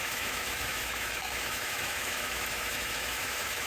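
Steady sizzling hiss of food cooking on the stovetop: a pot of broth on the heat beside a pan of stir-fried tofu.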